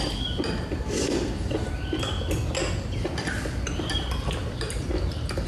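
Metal spoons and forks clinking and scraping against ceramic bowls and a glass jar of chili oil at a meal: scattered light taps and clicks.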